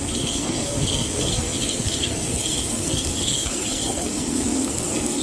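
Insects chirping and droning in summer trees: a steady high buzz, with a run of short chirps two or three a second that stops about four seconds in, over a low background rumble.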